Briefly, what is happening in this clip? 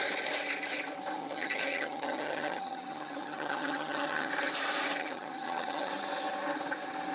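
Benchtop drill press running with a steady motor hum, its bit boring into a wooden board in several short bursts of rasping cutting noise.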